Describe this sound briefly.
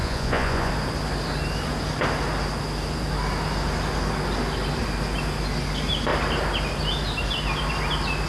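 Four small-calibre rifle shots from a shooting range, sharp cracks at irregular intervals with a short echo after each.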